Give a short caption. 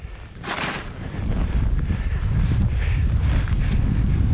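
Wind buffeting the microphone of a skier's camera during a fast powder descent, with skis hissing through the snow.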